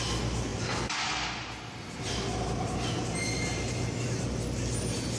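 A weightlifter's forceful breaths during heavy barbell front squats, over the steady hum of a gym: one hissing breath about a second in, and a low thump near the end.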